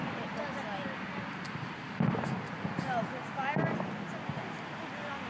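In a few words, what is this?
fireworks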